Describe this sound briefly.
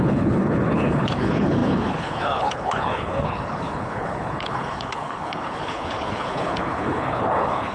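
ParkZone F-27Q Stryker's electric motor and pusher propeller whining as it flies.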